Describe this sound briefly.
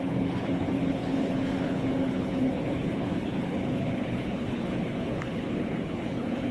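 Steady low mechanical drone with a faint hum tone that wavers slightly in pitch.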